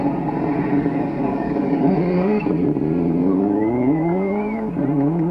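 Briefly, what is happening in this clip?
Toyota Corolla WRC rally car's turbocharged four-cylinder engine coming closer on gravel, growing louder, as the car slides through the corner with gravel spraying from its wheels.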